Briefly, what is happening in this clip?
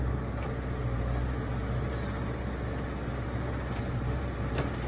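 Caterpillar 426F backhoe loader's diesel engine running steadily, with a few short sharp knocks now and then.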